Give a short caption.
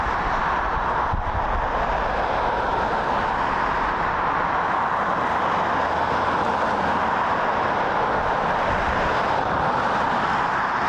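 Boeing 767's twin jet engines running at low taxi power as the airliner rolls past.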